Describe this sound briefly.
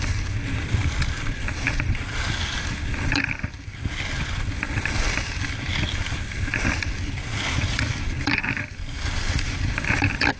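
Skis carving and scraping over groomed snow on a fast downhill run, with wind rumbling on the camera microphone and a few sharp clicks.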